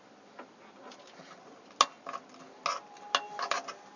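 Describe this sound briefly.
Chef's knife chopping a peeled onion on a bamboo cutting board.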